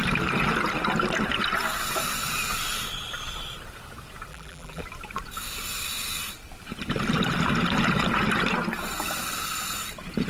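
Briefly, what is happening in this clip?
Scuba diver breathing through a regulator underwater.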